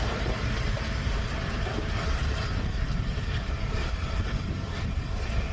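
Passenger coaches of a steam-hauled train rolling past close by: a steady rumble of wheels on the rails.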